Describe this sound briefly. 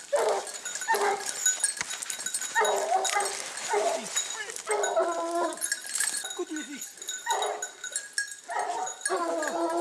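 Scent hounds giving tongue while working a wild boar's trail: a string of short bays.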